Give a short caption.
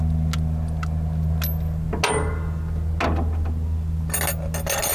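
A steady engine-like running hum throughout.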